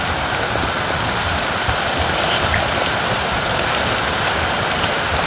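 Potato spring rolls deep-frying in hot oil: a steady sizzle with a few faint pops.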